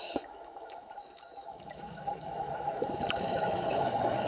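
Underwater scuba breathing through a regulator: a burst of exhaled bubbles tails off about half a second in, then quieter water noise with a few sharp clicks builds up again toward the end.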